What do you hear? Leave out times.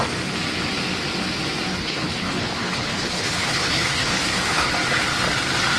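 Minced meat frying with onion and garlic in a pot, a steady sizzle, stirred with a wooden spoon that knocks and scrapes against the pot now and then.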